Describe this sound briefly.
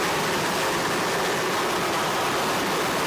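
Helicopter turbine engines and rotor running loud and steady in a hover, heard from inside the cabin at the open door.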